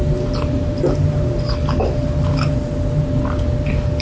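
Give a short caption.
Close-up chewing and mouth sounds of a person eating rice and beans, with scattered short clicks of a fork scooping food from a plate.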